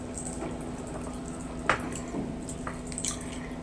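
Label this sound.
rooster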